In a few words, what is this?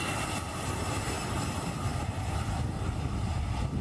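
jet airliner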